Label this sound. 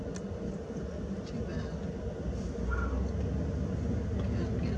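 car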